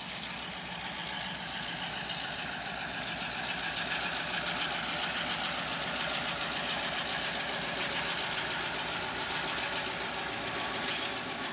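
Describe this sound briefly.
Diesel freight locomotives running past under power, a steady engine drone with the rumble of the train's wheels and scattered sharp clicks from the wheels crossing rail joints.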